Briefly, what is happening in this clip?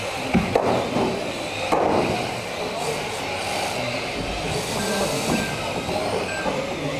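Several 1/10-scale RC mini racing cars running laps on a carpet track: a busy, continuous mix of small-motor whine and tyre noise.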